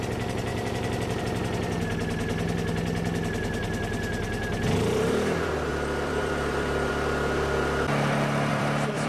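Honda EU2000i inverter generator's small single-cylinder four-stroke engine running steadily just after starting, with eco mode off. About four and a half seconds in its note shifts as the choke is taken off, and it settles at about 4,300 rpm, changing tone once more a little later.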